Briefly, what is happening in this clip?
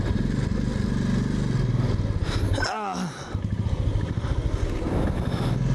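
Royal Enfield Classic 350's single-cylinder engine running with a rapid, even pulse as the motorcycle pulls away and rides.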